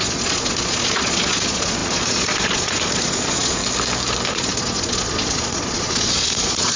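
Salmon and basil sizzling steadily in the heat, with light crackles and a few small knocks from the pan and the mini grill's lid, louder near the end.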